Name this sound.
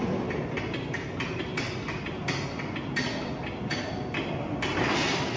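barbell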